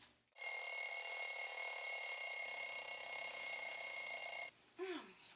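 Bell-type alarm clock ringing steadily for about four seconds, then cutting off suddenly: the wake-up alarm.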